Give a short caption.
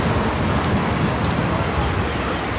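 Steady rushing road noise heard from a moving bicycle on a highway: wind and tyre noise, with car traffic passing.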